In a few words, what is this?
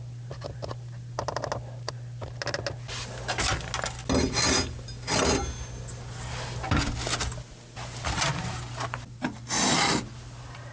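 file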